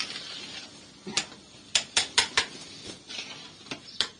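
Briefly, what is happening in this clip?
A long wooden paddle stirs thick halim in a large aluminium pot. It scrapes along the pot in swells and knocks sharply against the metal at irregular moments, several knocks coming in quick clusters.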